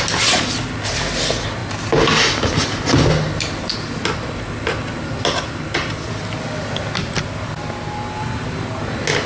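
A Dell Inspiron 15 5000-series laptop's case knocks twice against a desk as it is handled and set down, about one and a half and two and a half seconds in. Scattered light clicks and ticks follow as a precision screwdriver works small screws out of the laptop's base.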